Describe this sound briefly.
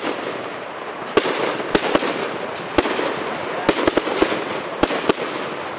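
Aerial fireworks display: shells bursting overhead in rapid, irregular bangs that come in clusters, with a haze of crackle and rumble between reports.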